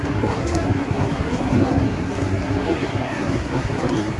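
Steady low rumbling noise of wind buffeting and handling on the phone's microphone, with no clear event standing out.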